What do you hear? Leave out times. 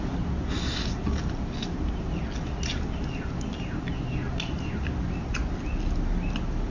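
Close-up mouth sounds of a person eating instant noodles.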